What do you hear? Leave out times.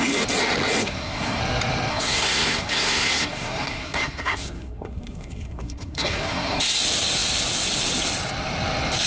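Wood lathe spinning a small turned box lid in a chuck while it is cut and sanded to refit it: stretches of hissing, scraping tool and abrasive on the wood that start and stop, over a low motor hum.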